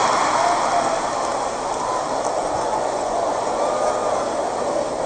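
Large live audience laughing at a punchline, a diffuse crowd sound that slowly dies away.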